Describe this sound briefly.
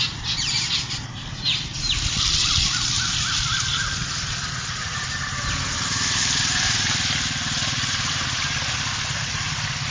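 Outdoor ambience of birds chirping over a steady low rumble, with motorcycles riding through floodwater on the road.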